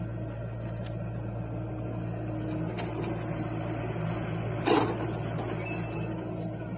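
John Deere 60G compact excavator's diesel engine running steadily while the machine works. About four and a half seconds in comes one sharp clank.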